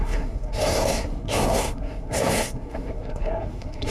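A person slurping cold spicy mixed noodles (bibim-myeon) off chopsticks: a run of about five short, hissing slurps, the loudest about one and a half seconds in.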